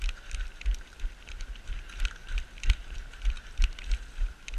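Running footsteps on woodland ground heard through a body-worn camera: a steady run of low thuds, about two to three a second, with light clicks over them.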